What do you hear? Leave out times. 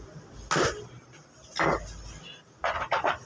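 Lumps of wood charcoal clinking and knocking together as they are handled and dropped into a sack.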